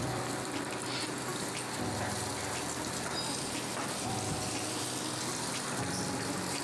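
Cornstarch-coated chicken skins deep-frying in hot oil in a wok, a steady bubbling sizzle just after going into the oil.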